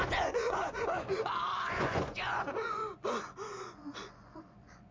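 A young man's voice in Japanese anime voice acting, gasping sharply and crying out in panic, breaking into shorter breathy cries that die away near the end.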